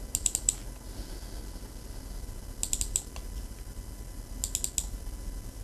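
Computer mouse button double-clicked three times, each a quick cluster of sharp clicks, a couple of seconds apart, over a faint low hum.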